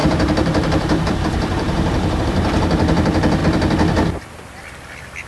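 Pleasure boat's engine running steadily, heard from inside the wheelhouse. It cuts off abruptly about four seconds in, leaving a much quieter background with faint duck calls.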